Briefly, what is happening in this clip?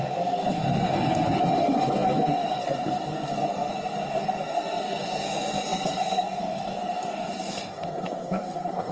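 Scuba diver breathing underwater through a regulator.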